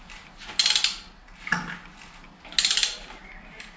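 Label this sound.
ratchet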